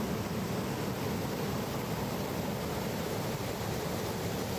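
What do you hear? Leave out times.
Loud, steady rush of a fast mountain stream tumbling over rocks.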